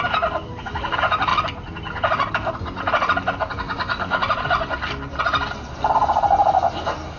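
Raccoon chittering: a run of short, rapid trilling bursts, with a longer, smoother call near the end.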